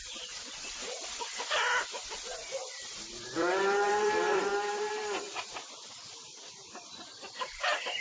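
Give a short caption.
Village farm-animal sounds.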